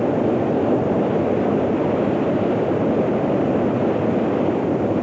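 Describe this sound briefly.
Steady rushing noise with no pitch to it, easing off slightly over time.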